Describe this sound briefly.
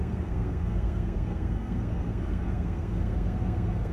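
Scania K230UB city bus's five-cylinder diesel engine running steadily as the bus drives along, with a deep rumble and a note that rises and falls a little.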